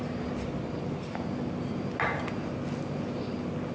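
A measuring cup clinks once against a glass mixing bowl about two seconds in while pancake batter is scooped, over a faint steady hum.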